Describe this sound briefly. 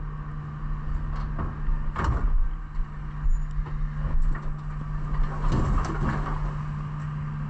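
Refuse collection truck's engine running steadily, with a handful of sharp knocks and clatters from a large four-wheeled commercial waste bin as its lid is closed and it is wheeled over to the truck's rear bin lift.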